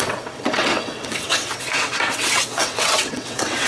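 Sheets of cardstock being handled and slid across a stone countertop: a series of short, irregular paper rustles, scrapes and light taps.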